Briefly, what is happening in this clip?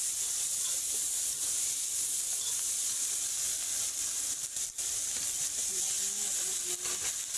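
Stir-frying: vegetables and sliced beef sizzling in hot oil in a stainless steel wok, with a metal spatula scraping and clicking against the pan as it stirs.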